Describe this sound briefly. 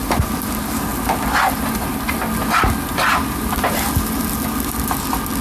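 Scrambled eggs stirred and scraped around a nonstick skillet with a plastic slotted spatula.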